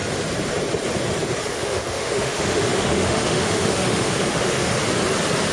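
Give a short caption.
Large storm waves on Lake Superior breaking and surging onto the shore in a continuous wash of surf, with gale-force wind buffeting the microphone.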